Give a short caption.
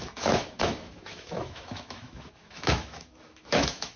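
Large cardboard shipping box being cut open along its taped seam and its flaps pulled back: a run of tearing and scraping cardboard with several sharp thumps.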